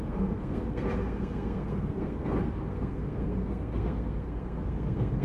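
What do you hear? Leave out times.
Running sound inside a motor car of a JR East E231-series 0 electric train: the steady rumble of traction motors and wheels on rail.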